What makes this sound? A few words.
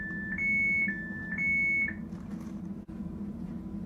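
door warning signal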